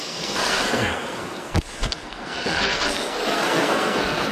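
Small waves washing in over seaweed-covered rocks, surging twice, with wind on the microphone. A sharp knock about two seconds in, with a smaller one just after.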